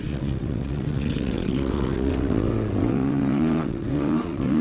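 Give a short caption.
Dirt bike engine racing on a motocross track, heard close from the bike itself: the revs climb and fall over and over as the rider works through the gears.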